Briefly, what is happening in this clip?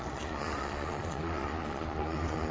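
Steady outdoor background noise, a low even rumble with no distinct events.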